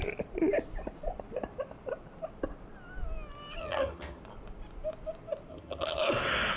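A man's stifled laughter: faint high squeaks and wheezes through his hands, then a breathy burst of laughter near the end.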